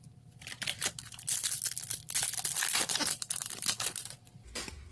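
Upper Deck hockey card pack wrapper crinkling and tearing as it is ripped open, from about a second in until about four seconds in.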